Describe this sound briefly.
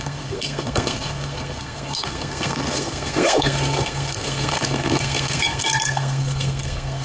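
Nylon backpack being handled.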